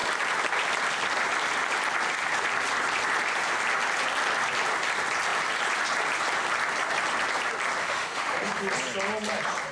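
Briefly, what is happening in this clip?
A large audience applauding, steady and sustained.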